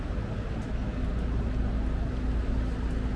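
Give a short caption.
Steady low rumble of city street traffic, with a faint steady hum underneath.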